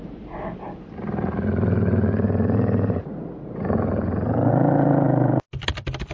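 Deep animal growl in two long stretches, the second louder, cut off abruptly near the end; then a quick run of sharp clacks.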